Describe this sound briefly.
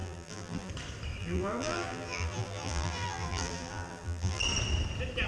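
Badminton play in a large gym: scattered sharp racket-on-shuttlecock hits and short high sneaker squeaks on the wooden floor, with voices from players across the hall and an echoing room sound.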